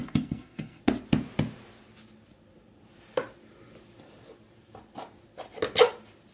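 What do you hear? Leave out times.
Hands kneading and shaping a soft cottage cheese dough on a countertop: rubbing and pressing.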